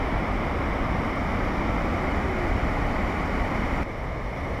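Steady rush of whitewater rapids and a small waterfall, an even noise with no pitch. It gets a little quieter about four seconds in.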